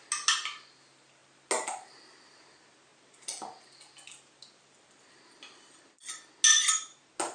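Metal spoon scraping and clinking against a glass measuring cup as thick yogurt is scooped out and dropped into a blender cup: scattered short clinks and scrapes, the loudest a few about six seconds in.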